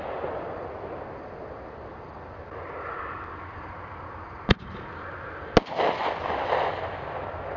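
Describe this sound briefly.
Reloadable artillery shells firing from a mortar tube.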